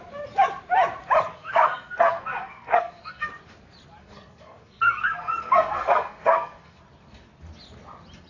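A dog barking in quick repeated barks for about four seconds, then a denser run of higher, yelping barks around the middle.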